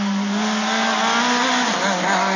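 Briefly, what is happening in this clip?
Rally car engine revving hard on a stage, its note climbing and dropping back again and again through the gear changes as it drives up the road.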